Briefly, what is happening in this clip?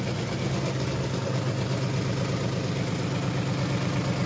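Freshly installed Chevrolet V8 with a four-barrel carburettor, running loud and raw through open headers with no exhaust fitted.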